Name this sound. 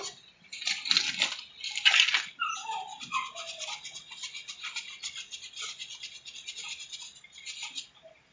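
scrubbing brush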